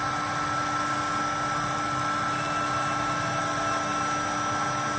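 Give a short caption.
CNC router spindle running with a steady whine while its small carving bit cuts into wood.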